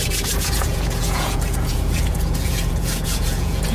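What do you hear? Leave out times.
Steady low hum of a car's interior, with faint rubbing and rustling of a cardboard food box being handled.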